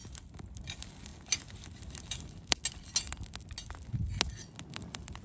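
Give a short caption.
Glass and dishes clinking: a run of irregular sharp clinks and taps, some ringing briefly.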